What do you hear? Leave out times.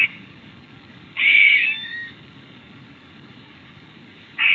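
A wild bird calling repeatedly.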